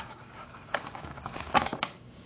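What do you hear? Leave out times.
Trading cards and a cardboard deck box being handled: irregular sharp taps, clicks and papery scrapes of card stock and box flaps.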